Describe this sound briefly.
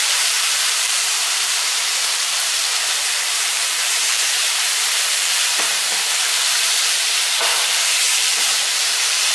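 Chicken and squid pieces sizzling in hot oil in a non-stick frying pan, stirred now and then with a plastic spatula.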